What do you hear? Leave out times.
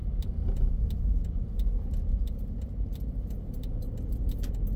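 Road noise inside a moving car.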